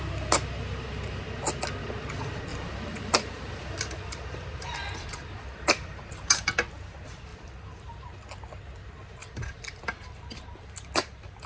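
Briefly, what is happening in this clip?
Eating by hand from a bell-metal plate: irregular sharp clicks and taps as snail shells and fingers knock against the metal plate, about twenty over the stretch.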